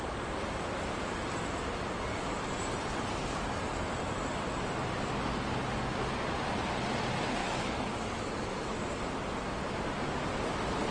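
Steady outdoor road-traffic noise, a continuous wash of sound that swells slightly in the middle.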